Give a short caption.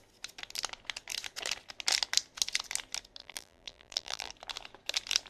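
Thin plastic packaging bags crinkling in the hands as they are handled.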